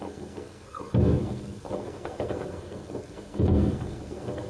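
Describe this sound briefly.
Aerial firework shells bursting.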